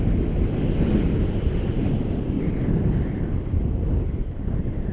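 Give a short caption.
Wind buffeting the camera microphone in flight under a tandem paraglider.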